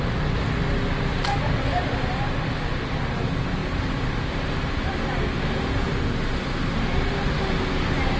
Nanzhu Rd., Luzhu Dist. - Traditional market blocks
Walking in the traditional market, traffic sound, Traditional market blocks